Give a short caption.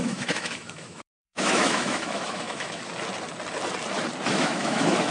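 Rustling and crinkling of a plastic tarp and dry corn husks as the pile is gathered up.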